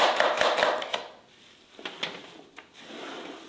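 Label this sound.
knife chopping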